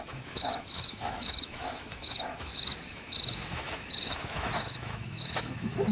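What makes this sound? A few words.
lion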